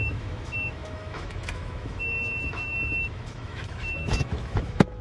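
Gas pump keypad beeping as its buttons are pressed: several short beeps all at one pitch, two longer ones about two seconds in and another around four seconds, over a low steady rumble. A sharp clack near the end.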